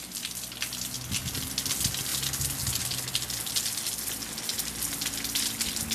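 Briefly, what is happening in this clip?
Typhoon rain pattering and splashing on hard surfaces, a steady rush of many small drop hits with water gushing.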